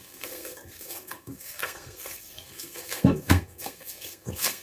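Hands turning and patting a ball of oiled bread dough in a glass bowl: faint squelching and light taps, with two louder soft thumps a little past three seconds in.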